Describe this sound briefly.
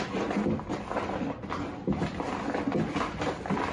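Thick packing paper rustling and crinkling as it is pulled off a glass by hand, in irregular crackles and scrunches.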